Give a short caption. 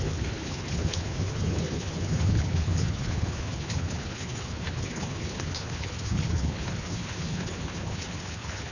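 Heavy rain falling steadily, with thunder.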